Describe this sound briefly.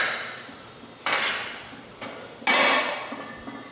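Barbell and iron weight plates clanking in a gym rack: a few light knocks.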